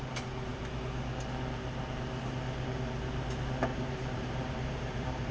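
Steady hum of a walk-in freezer's evaporator fan motors running, with a strong low mains-type tone. A couple of light knocks as a hand works behind the coil.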